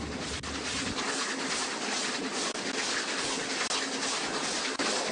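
Steam locomotive running at speed, heard from a carriage window of the train it pulls: a fast, even beat of exhaust chuffs in a steady rush of noise. A low rumble drops away about half a second in.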